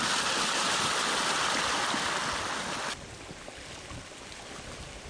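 Flash flood surge of muddy water and woody debris rushing down a sandy wash: a loud, even rush of churning water. About three seconds in it drops suddenly to a much quieter, lower wash of flowing water.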